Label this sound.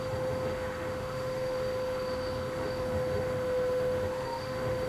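vacuum cleaner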